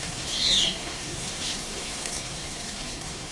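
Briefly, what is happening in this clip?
Bread rolls deep-frying in hot oil in a pan: a steady sizzle of bubbling oil.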